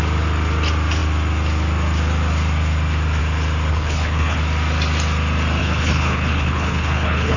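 Backhoe loader's diesel engine running steadily at idle, a low even drone, with a few faint clicks.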